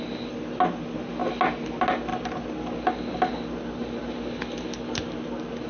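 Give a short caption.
Small plastic sword-swinging skeleton pirate Happy Meal toy being handled: a few sharp plastic clicks and taps as its arm is worked.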